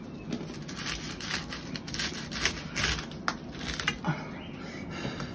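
A knife cutting and breaking the crisp baked crust of a shah pilaf, an irregular run of crackling crunches from about half a second in until about four and a half seconds in.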